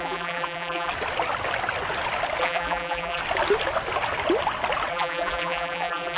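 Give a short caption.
Steady bubbling and trickling of aquarium aeration: a stream of air bubbles rising through the water and breaking at the surface.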